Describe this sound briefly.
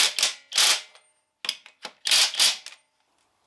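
Cordless impact wrench hammering wheel nuts onto a freshly mounted wheel on a Land Rover Discovery 2, in several short bursts.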